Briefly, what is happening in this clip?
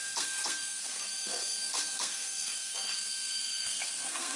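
Wooden planks being handled and moved, with scrapes and knocks of the wood.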